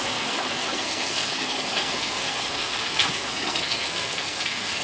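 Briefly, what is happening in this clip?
Heavy rain falling steadily: a constant rain hiss with frequent sharp ticks of drops splashing close by.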